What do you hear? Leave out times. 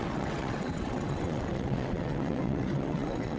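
Two Class 37 diesel-electric locomotives, each with an English Electric 12CSVT V12 engine, working hard as they pull a train away, the thrash of their engines heard from the carriages behind. A high steady whistle sits above the engine drone.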